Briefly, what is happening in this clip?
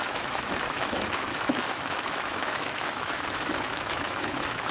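A steady, even hiss.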